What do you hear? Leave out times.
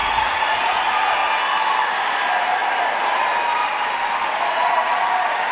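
Audience applauding steadily after an a cappella quartet performance, with some voices calling out in the crowd.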